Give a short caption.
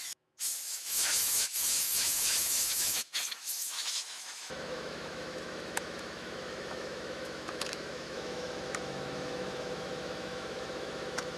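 A run of short workshop sounds: a vinyl fender cover rustling as it is laid over the fender.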